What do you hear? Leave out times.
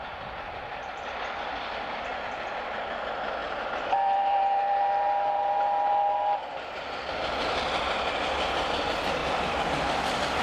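LNER A4 steam locomotive No. 60009 'Union of South Africa' approaching with its train, the running noise steadily growing louder.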